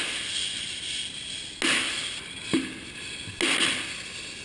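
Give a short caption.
Fireworks firing from a 60-tube mortar rack.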